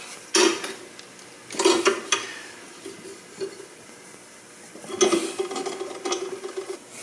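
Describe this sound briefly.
Metal clanks of a steel C-clamp being set and tightened to hold a ball joint against a suspension control arm.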